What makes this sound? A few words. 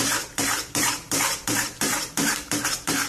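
spoon stirring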